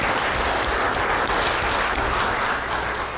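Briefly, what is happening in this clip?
Church congregation applauding.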